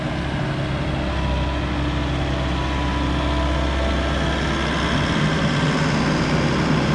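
Volvo ECR88D compact excavator's D2.6H diesel engine running steadily, with a thin whine that comes and goes. The engine note changes about five seconds in and grows slightly louder.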